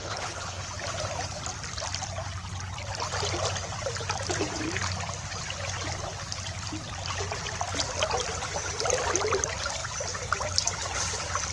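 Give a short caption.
Stream water trickling and sloshing as someone wades through it.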